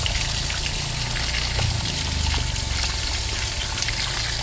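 Running water from a hose spraying onto teak seedling roots, rinsing the soil off and splashing steadily into a plastic crate and onto wet ground, with a low steady hum underneath.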